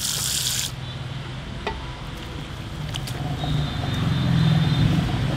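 Handheld shower sprayer spraying water into a salon shampoo basin, shut off about half a second in; then fingers scrubbing lathered hair, a low soft squishing that grows near the end.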